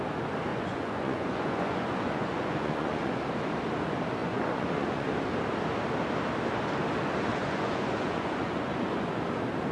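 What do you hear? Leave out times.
Ocean surf breaking on a sandy beach, a steady rushing wash of waves.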